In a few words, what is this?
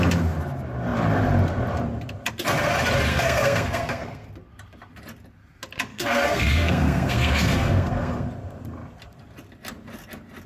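car engine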